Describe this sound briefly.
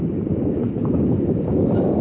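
Wind buffeting the phone's microphone.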